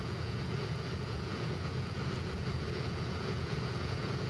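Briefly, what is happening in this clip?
Airliner engines at takeoff power, heard inside the cabin through the takeoff roll, lift-off and initial climb.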